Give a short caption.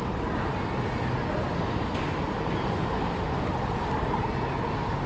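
Steady road-traffic noise of a busy city street, an even hum with no single vehicle standing out.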